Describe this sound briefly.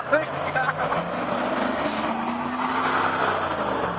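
A car driving past on the street.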